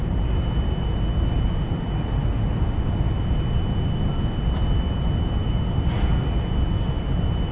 Kidricevo, Slovenia - factory complex ambiance
sitting by railway tracks as darkness fell, watching across the way as a tanker truck emptied its contents at an adjacent building.